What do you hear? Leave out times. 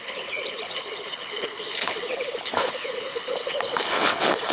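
Lekking black grouse males giving their continuous low bubbling coo, several birds overlapping.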